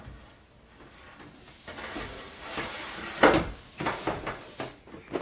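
Changing-table shelf panels being handled and fitted into the frame: scraping and knocking, the loudest knock about three and a half seconds in, with more scraping near the end.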